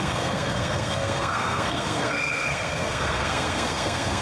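Steady rushing, echoing ambience of an indoor swimming pool hall, with the noise of water running.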